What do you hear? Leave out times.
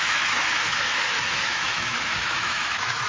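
HO scale model freight train, led by a Walthers EMD SD70ACe locomotive, running on plastic-roadbed sectional track laid on a wooden floor: a steady clicking rattle of wheels and motor that swells and eases several times as the train comes round the loop past the microphone.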